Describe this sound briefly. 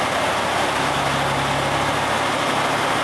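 Steady hiss of high-pressure water jets spraying from a touchless truck-wash arch onto a tanker truck, over the low running of the truck's engine as it creeps through the bay.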